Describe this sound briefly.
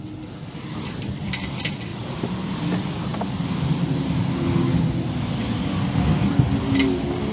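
Outdoor background with a low engine hum that grows gradually louder, and scattered sharp clicks and knocks.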